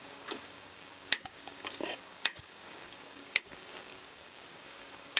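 Four sharp metallic clicks, a second or two apart, with a few fainter ones between: a hand tool on the 10 mm clutch spring bolts of a Honda CBR1000F's clutch pressure plate as they are cracked loose.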